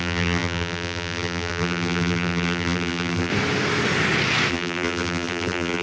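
Compressed-air paint spray gun hissing steadily as paint is sprayed onto a metal dog cage, with a low hum underneath during the first couple of seconds.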